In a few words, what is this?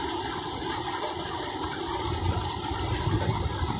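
water outflow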